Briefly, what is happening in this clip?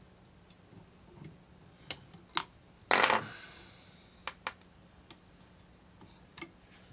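Wire cutters snipping the leads of old capacitors in a tube amplifier chassis: a scatter of small clicks and snips.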